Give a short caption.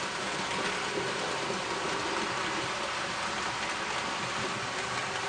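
A 00 gauge model train running along the layout's track, a steady rushing rattle.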